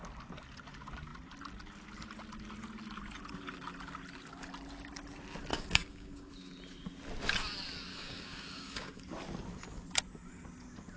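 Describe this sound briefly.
Distant watercraft engine humming, its pitch slowly rising and falling. Over it come the sounds of casting a surface lure with a fishing reel.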